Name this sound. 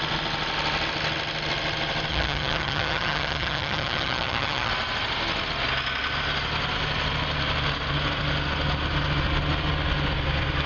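tractor engine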